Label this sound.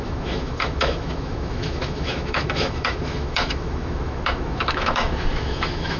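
screwdriver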